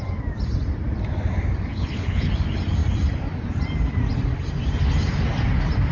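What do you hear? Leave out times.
Small birds chirping now and then over a steady low outdoor rumble.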